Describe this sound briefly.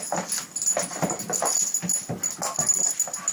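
Boston terrier–boxer mix dog playing hard with a ball on a rug.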